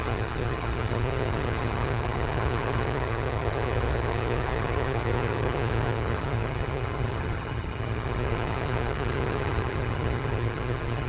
台北市中山區晴光里 - Construction site sounds
Construction site sounds, Traffic Sound, Motorcycle Sound, Pedestrian, Clammy cloudy, Binaural recordings, Zoom H4n+ Soundman OKM II
Taipei City, Taiwan